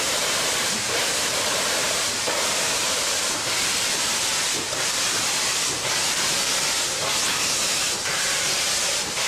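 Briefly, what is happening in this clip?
Canadian Pacific 2816, a 4-6-4 Hudson steam locomotive, blasting steam from its open cylinder cocks as it works a train past: a loud continuous hiss pulsing in time with the piston strokes. The pulses come quicker as it goes on.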